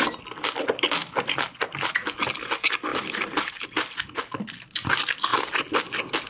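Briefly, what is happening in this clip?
Close-miked chewing of a mouthful of bibimbap with crunchy fresh radish salad and young-radish kimchi: rapid wet crunching and mouth clicks.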